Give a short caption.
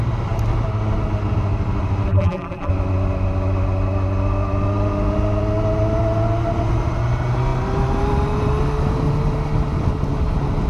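Kawasaki ZZR1400 (Ninja 1400) inline-four engine heard from the rider's seat while cruising, its pitch sliding gently down and up with the throttle several times, over a steady rush of wind noise.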